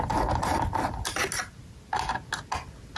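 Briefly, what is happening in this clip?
Screwdriver turning out the small screws that hold a diecast model car to its packaging base.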